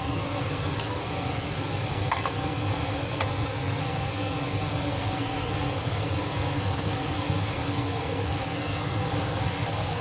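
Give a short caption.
A steady hum and hiss throughout.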